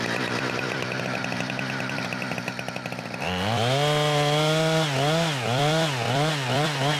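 Husqvarna two-stroke chainsaw running at a steady, lower speed, then from about three seconds in revving up and cutting into a log. Its engine pitch dips and rises over and over as the chain bites, and it cuts off just before the end.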